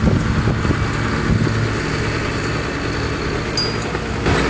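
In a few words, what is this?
tractor engine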